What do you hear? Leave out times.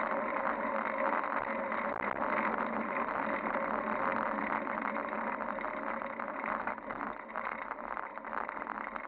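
Steady rushing road and wind noise from a fixed-gear bicycle being ridden over pavement, with wind buffeting the handlebar-mounted microphone.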